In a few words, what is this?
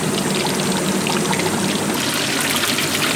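deep fryer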